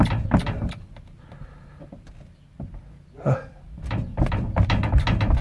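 Wooden subfloor above a crawlspace thumping and creaking under a person bouncing on it, a run of irregular knocks that thins out in the middle and picks up again in the second half. The floor is soft and bouncy: its joists sag between supports.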